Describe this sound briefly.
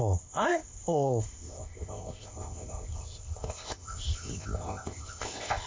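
Insects shrilling in a steady high drone.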